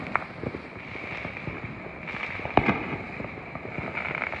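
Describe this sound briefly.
Ground-level firework fountain spraying sparks.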